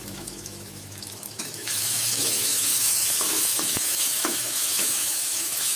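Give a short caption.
Sausage slices and spice paste sizzling in hot oil in a wok, with a metal spatula scraping and tapping against the pan as they are stirred.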